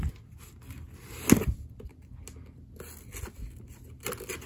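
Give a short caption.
Small knife slitting the packing tape along a cardboard box's seam, with scratchy tearing of tape and cardboard and several dull thumps as the box is handled.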